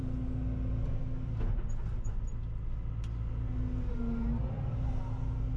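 Cat 313 excavator's diesel engine running steadily, heard from inside the cab, with the hydraulics working the boom and bucket. A tone in the hum shifts briefly about three and a half seconds in, and there are a couple of light knocks.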